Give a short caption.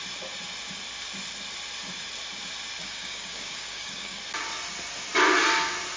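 Steam locomotive 1047, an ex-Queensland Government Railways narrow-gauge tank engine, hissing steadily with steam.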